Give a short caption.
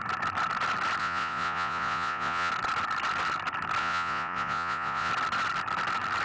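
Mountain bike riding over a rough forest trail, heard through the mounted camera: a steady high whine runs throughout, never changing pitch, over constant rattling and clatter from the bike and camera bouncing on the ground.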